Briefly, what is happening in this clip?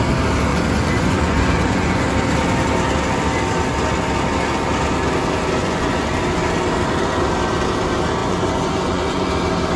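Diesel engine of heavy farm machinery running steadily, with an even hum and rumble that hardly changes.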